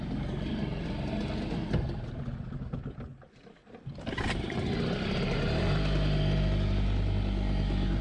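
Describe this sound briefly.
Small outboard motor on an inflatable dinghy running steadily under way.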